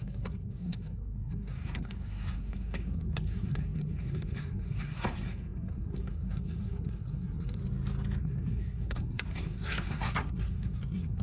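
Paper pages of a spiral-bound planner being turned and brushed by hand, a string of short rustling flips, with a louder cluster of page turns near the end. A steady low hum runs underneath.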